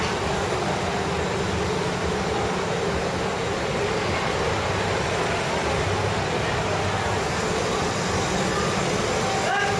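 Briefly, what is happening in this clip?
Busy outdoor night-market ambience: a steady hum of people talking and traffic.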